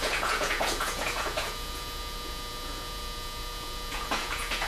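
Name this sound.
cloth handling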